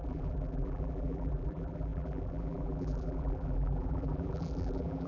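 Cabin noise of a Daihatsu Move Custom kei car being driven: a steady low drone of its small 660 cc three-cylinder engine and road noise. Two short hisses come through about three and five seconds in.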